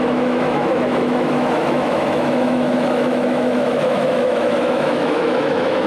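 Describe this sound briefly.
Convoy of LNER Class 91 electric locomotives passing slowly at close range: a steady, loud mechanical running noise with a humming tone that comes and goes.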